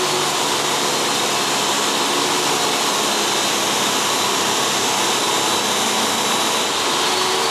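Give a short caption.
DeWalt 7492 table saw's 2 kW motor spinning a sanding disc, with a dust extractor running, as a wood piece is ground against the disc: a steady whirring hum.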